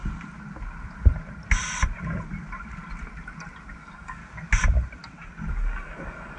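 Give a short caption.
Underwater sound of a scuba dive.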